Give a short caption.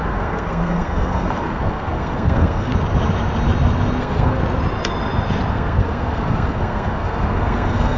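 Street sound from a bicycle riding through city traffic: a steady rumble of road and passing vehicles.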